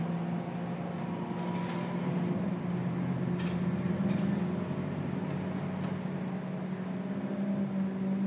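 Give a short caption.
Scania K230UB bus's five-cylinder diesel engine and drivetrain, heard from inside the passenger cabin with the bus under way.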